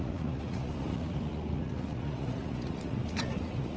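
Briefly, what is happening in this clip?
Steady low hum of a supermarket's refrigerated produce section.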